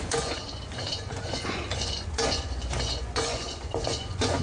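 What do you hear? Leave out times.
A wooden spatula stirs and scrapes chopped dry coconut around a hot iron tava, with repeated short knocks and scrapes as the coconut is dry-roasted.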